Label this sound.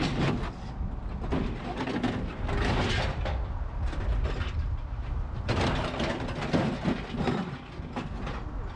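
scrap metal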